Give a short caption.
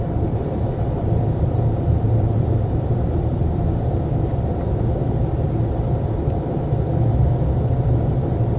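Cabin noise of an L0 series superconducting maglev accelerating from about 165 to 240 km/h while running levitated.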